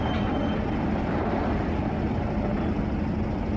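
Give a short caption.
Steady machinery rumble with a constant low hum, from mining equipment: a rope shovel loading Caterpillar 793F haul trucks.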